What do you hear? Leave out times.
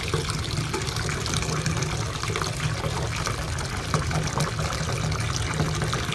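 Bath tap running into a tub of bubble bath: after a quiet start.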